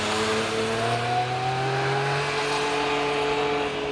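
Motorcycle engine accelerating, its pitch rising steadily for about three and a half seconds, then dipping near the end.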